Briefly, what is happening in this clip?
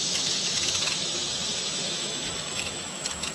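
A small knife peeling a raw potato by hand.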